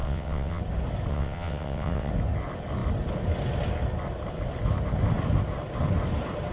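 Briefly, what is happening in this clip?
Clyde-GM G6B (Y-class) diesel locomotive with its EMD 8-567C two-stroke engine running as it rolls slowly along the track, a low uneven rumble.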